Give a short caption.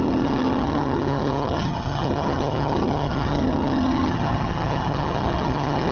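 Motocross dirt bike engine at race pace, heard from on the bike, rising and falling in pitch over and over as the rider throttles on and off through the track's jumps and turns.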